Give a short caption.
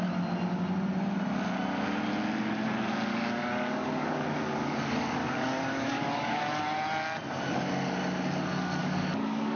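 Sports-prototype race cars passing one after another at racing speed.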